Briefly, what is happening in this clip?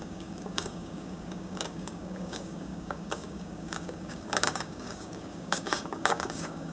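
Origami paper being folded and creased by hand: faint rustling and crinkling, with scattered sharp ticks as creases are pressed and flaps snap over, above a low steady hum.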